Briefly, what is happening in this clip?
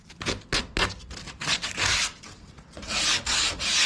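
Sandpaper rubbed by hand along the edges of a freshly routed groove in plywood, smoothing the cut. It comes as a series of short back-and-forth scratching strokes in bursts.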